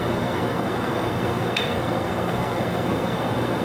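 Steady low room hum of a lab with a single light click a little under two seconds in, from micropipetting master mix into a small plastic tube.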